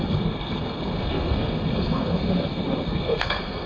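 A single sharp crack of a softball bat striking a ball, about three and a half seconds in, with faint voices in the background.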